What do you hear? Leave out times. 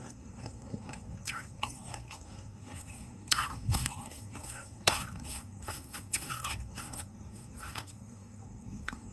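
Powdery freezer frost being bitten and chewed close to the microphone.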